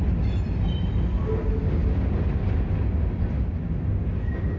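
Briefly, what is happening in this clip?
Freight train cars rolling past in a steady, loud low rumble.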